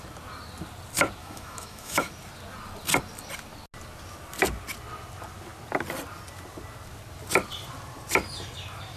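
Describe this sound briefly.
Kitchen knife chopping vegetables on a wooden chopping board.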